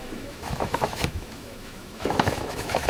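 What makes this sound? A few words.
handling objects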